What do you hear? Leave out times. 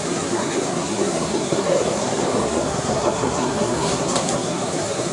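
Passenger train running along the track, heard from inside the carriage: a steady rumble, with a few light clicks.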